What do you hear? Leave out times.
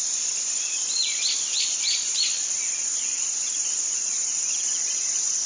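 Small birds chirping in short rapid trills a few times.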